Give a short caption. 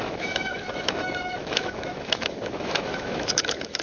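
Mountain bike descending a rocky trail: wind rushing over the camera microphone, with constant rattling and sharp knocks as the tyres, chain and frame hit the stones, and a high buzzing that comes and goes.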